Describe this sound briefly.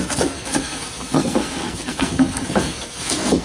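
Plastic bag crinkling and cardboard rustling as a long speaker grille is handled, lifted out of its box and unwrapped.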